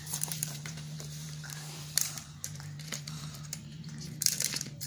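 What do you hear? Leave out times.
A Bichon Frisé chewing and gnawing on a plastic baby pacifier: irregular clicks and crunches of teeth on plastic.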